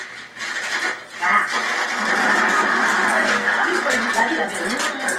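Audio from a television programme: a voice says "ah", then a steady noisy sound with speech-like texture runs for about four seconds and fades near the end.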